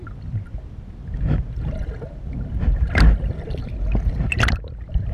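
Water sloshing and splashing as a person swims, heard from just under the surface, with a sharp surge about every second and a half as the arms stroke. The splashing gets louder near the end.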